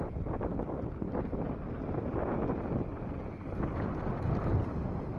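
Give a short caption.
Wind rushing over the microphone as a mountain bike descends a dirt trail at speed, with the tyres on dirt and short rattles and knocks from the bike over bumps. The rush swells and fades as the speed changes.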